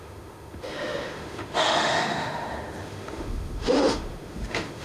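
A man breathing heavily and unevenly into his hands: a long breathy exhale about two seconds in, then a short, sharp intake about four seconds in, the loudest sound.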